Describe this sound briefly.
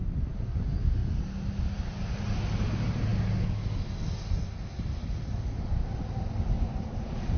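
Wind buffeting the microphone of a camera on a moving bicycle, a steady low rushing.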